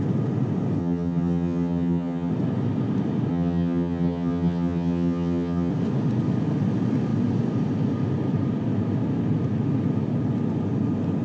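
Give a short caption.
Steady drone of an ATR 72-500's twin turboprop engines and propellers in flight, heard inside the passenger cabin. It is a low, even rumble with a faint steady hum above it.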